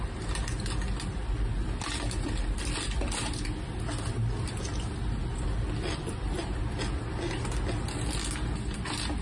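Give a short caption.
Scattered faint crinkles and clicks of a plastic-lined paper food wrapping being handled while eating with the hands, mixed with chewing, over a low steady hum.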